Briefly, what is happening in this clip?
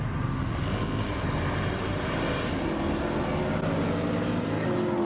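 Car engines accelerating hard along a road, loud throughout.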